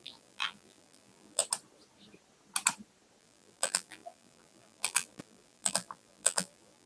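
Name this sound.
clicks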